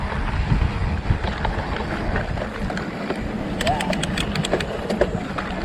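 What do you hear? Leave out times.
Mountain bike riding over a dusty, rocky trail: a steady rumble of tyres on dirt and rock mixed with wind on the microphone and rattling of the bike.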